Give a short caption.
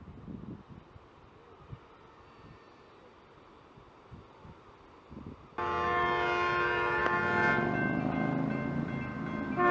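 Train horn at a level crossing.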